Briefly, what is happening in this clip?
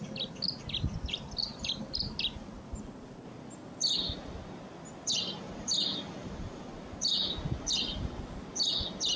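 Small wild songbirds calling.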